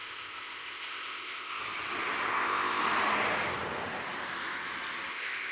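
A vehicle passing by: its road and tyre noise swells to a peak about two and a half seconds in and then fades.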